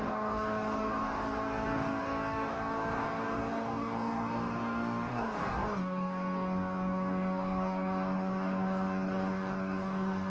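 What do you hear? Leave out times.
Toyota Starlet EP91's 1.3-litre 4E-FE four-cylinder engine under full load, heard inside the race car's bare cabin, its note climbing steadily.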